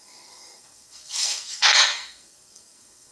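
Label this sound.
breathing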